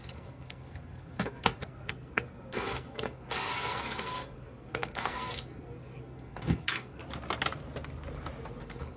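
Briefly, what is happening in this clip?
Hard plastic clicks and knocks from a laptop chassis being flipped and handled as it is taken apart.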